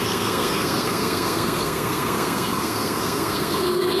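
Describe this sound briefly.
Open-water ambience: many faint bird chirps over a steady low background hum.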